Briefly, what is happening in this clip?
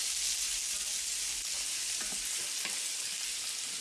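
Diced onions, bell pepper and portobello mushrooms sizzling in butter in a frying pan, stirred with a wooden slotted spatula that knocks against the pan now and then.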